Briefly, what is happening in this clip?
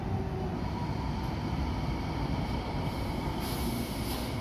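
Hong Kong MTR Light Rail cars running along the platform track with a steady rumble.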